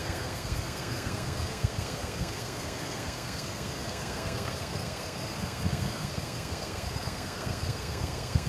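Evening insect chorus: a steady high trill with a fast, regular pulsing chirp above it, over an irregular low rumble.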